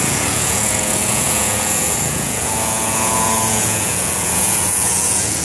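Small engines of several mini dirt bikes running and revving as they ride past, a buzzing engine note over general outdoor noise. One engine's higher whine stands out for about a second around the middle.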